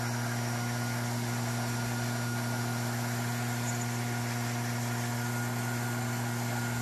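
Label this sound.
leaf blower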